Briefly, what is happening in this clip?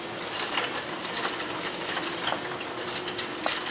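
Shopping cart rattling and clicking irregularly as it is pushed along.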